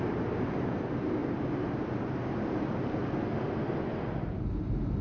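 Steady cabin noise inside a Boeing 737-500 in flight, from its CFM56-3 jet engines and the rush of air. About four seconds in, the sound turns duller, with a stronger low rumble.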